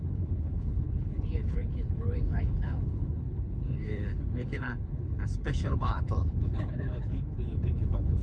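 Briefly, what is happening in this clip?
Car driving along a road, heard from inside the cabin: a steady low road and engine rumble.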